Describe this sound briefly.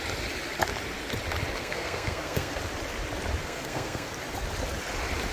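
Creek water rushing and gurgling steadily, with low buffeting of wind on the microphone.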